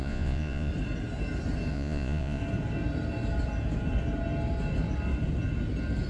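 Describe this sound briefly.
Double-stack container train's loaded well cars rolling past: a loud, steady low rumble of steel wheels on the rails, with thin high ringing tones from the wheels running through it.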